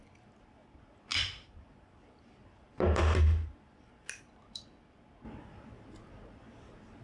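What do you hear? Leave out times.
Raw eggs cracked into a ceramic bowl one at a time.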